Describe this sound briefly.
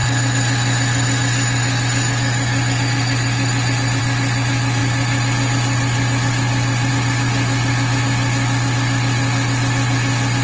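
Metal lathe running steadily while its tool takes a cut along a 12L14 leaded-steel bar, making a constant hum with a steady higher whine over it.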